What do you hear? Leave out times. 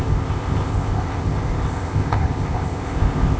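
An engine running steadily at constant speed, a low hum with a fixed pitch.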